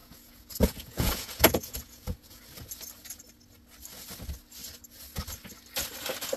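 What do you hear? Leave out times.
Handling noise as plush toys are pulled from a cardboard box: rustling, knocks against the cardboard and light jangling rattles.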